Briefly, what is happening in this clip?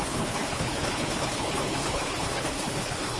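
Subaru Impreza 1.5i-S's 1.5-litre flat-four boxer engine idling steadily, heard from the open engine bay.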